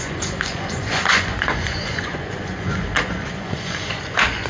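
Handling noise: a few light taps and clicks as a pair of ladies' sandals is handled and set on a stone work block. The sharpest tap comes about a second in, with a few more after it.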